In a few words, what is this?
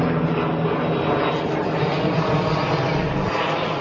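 engine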